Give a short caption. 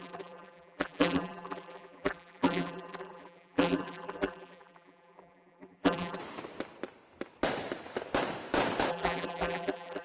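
Kimbolton 'Get In!' 97-shot, 19 mm consumer firework cake firing.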